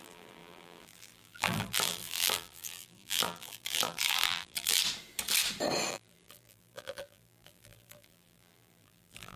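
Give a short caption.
Close-up food-preparation sounds in clusters: crunching, clattering and knocks as ingredients are handled, poured and dropped into a glass bowl, with a steady low hum underneath.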